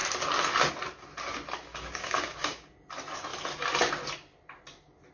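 Cardboard box of Maizena cornflour being handled, opened and tipped to pour: several irregular bursts of crinkling and rustling of cardboard and paper, dying away about four seconds in.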